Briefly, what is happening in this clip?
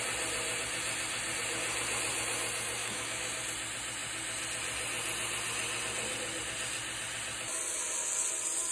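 Belt grinder running while a wooden knife handle is pressed against the moving sanding belt to grind its profile.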